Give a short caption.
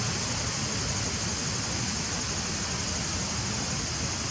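Honeybees buzzing at the entrance of a nucleus colony hive.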